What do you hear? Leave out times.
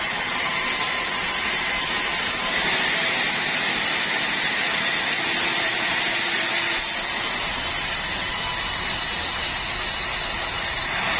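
Sawmill vertical band saw running steadily as red meranti timber is fed through the blade.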